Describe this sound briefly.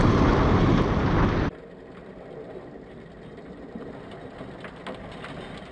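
Electric 1:5-scale AutoRally rally truck driving hard on a dirt track, its motor whining and rising and falling in pitch with speed. The sound comes in several segments that change abruptly.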